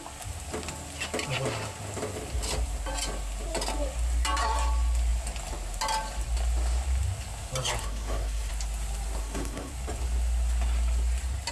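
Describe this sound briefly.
Tempeh pieces sizzling as they fry in oil in a steel wok, with a metal spatula scraping and clinking against the pan again and again as the pieces are stirred and turned.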